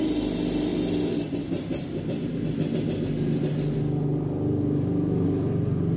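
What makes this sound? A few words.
engine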